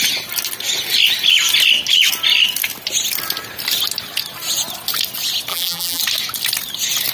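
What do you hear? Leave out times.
Small birds chirping in three short bursts of rapid high notes, over a continual patter of soft clicks and smacks.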